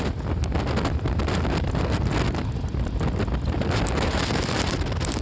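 Wind buffeting the microphone of a camera carried on a moving open vehicle: a loud, steady rumbling rush of air and road noise.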